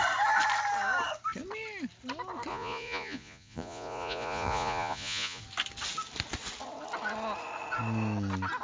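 A flock of chickens calling and clucking in a run of separate calls, with a rooster crowing among them.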